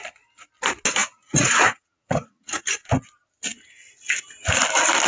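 Irregular rustling and crinkling of plastic wrapping, with scrapes of a wooden crate, as a new tractor flywheel is handled in its packing. The sounds come in short separate bursts and grow busier near the end.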